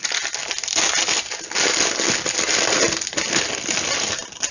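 Clear plastic packaging crinkling and rustling as hands handle a bag of diamond painting drill packets, with irregular crackles.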